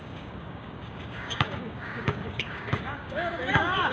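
Basketball dribbled on a hard outdoor court: sharp single bounces about every 0.7 seconds, starting about one and a half seconds in and getting louder. Short calls from the players join in near the end.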